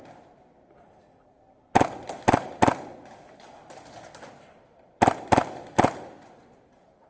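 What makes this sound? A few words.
replica gun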